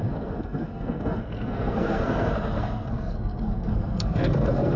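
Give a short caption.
Car pulling away from a standstill on a snow- and ice-covered road on Continental ExtremeContact DWS06 tyres, heard from inside the cabin.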